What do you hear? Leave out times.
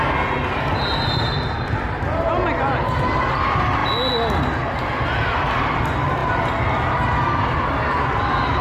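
Echoing din of a busy indoor volleyball hall: many voices and shouts over the thuds of balls being hit and bounced.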